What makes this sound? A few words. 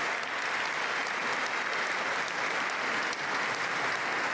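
applause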